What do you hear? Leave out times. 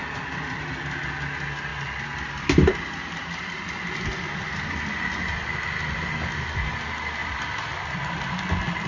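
Model trains running on a layout: a steady hum and whine from their small electric motors and wheels on the track.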